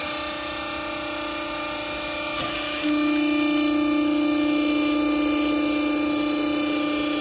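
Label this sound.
baler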